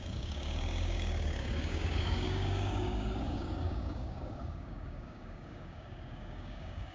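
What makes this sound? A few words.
vehicle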